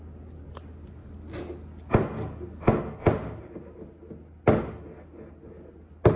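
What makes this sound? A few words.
knocking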